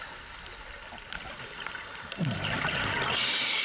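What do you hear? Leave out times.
Scuba diver breathing through a regulator underwater.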